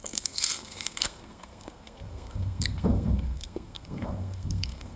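Dried fish pulled apart by hand, its dry skin and small bones crackling and snapping in sharp clicks, thickest in the first second or so. Close-miked chewing follows.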